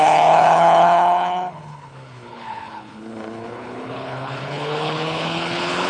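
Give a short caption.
Small hatchback race car's engine revving hard and falling back again and again as it accelerates and brakes between slalom cone gates, with tyres squealing in the tight turns.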